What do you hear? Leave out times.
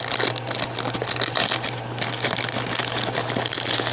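Thin clear plastic bag crinkling and rustling in the hands in irregular bursts as a prepainted plastic miniature is worked out of it.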